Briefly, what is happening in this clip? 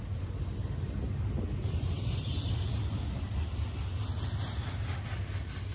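Double-stack intermodal well cars of a freight train rolling past: a steady low rumble of steel wheels on rail.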